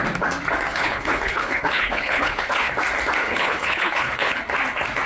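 A small audience applauding: many hands clapping steadily and densely.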